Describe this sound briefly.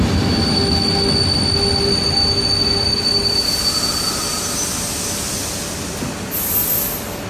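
NMBS/SNCB MS96 electric multiple unit pulling into a station platform: a rumble of wheels and running gear that grows as the train rolls alongside.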